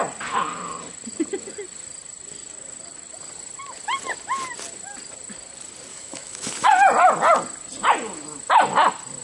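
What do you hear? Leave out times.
German Shepherd puppies barking.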